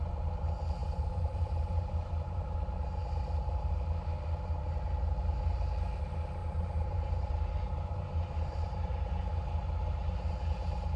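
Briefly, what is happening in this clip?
Catamaran water bus's engines running steadily under way: a constant deep drone with a steady hum above it, unchanging in pitch.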